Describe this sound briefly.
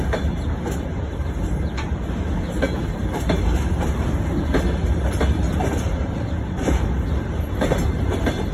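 Freight train of open gondola wagons rolling past: a steady low rumble of steel wheels on rail, with repeated clicking as the wheelsets cross rail joints.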